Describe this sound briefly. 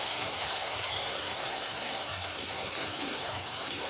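Noodle pakoras deep-frying in hot oil in an aluminium kadai on a low flame: a steady sizzle with occasional sharp crackles.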